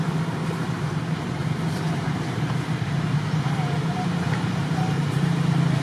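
A steady low mechanical hum, like an engine or road traffic running, with a few faint short squeaks about three and a half to four and a half seconds in.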